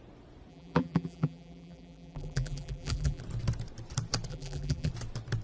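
Typing on a laptop keyboard: rapid, dense key clicks for about three and a half seconds, preceded about a second in by a few separate sharp clicks.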